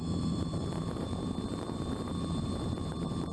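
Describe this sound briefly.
Airflow rushing past a radio-controlled model airplane in flight, a steady rushing noise with wind on the microphone.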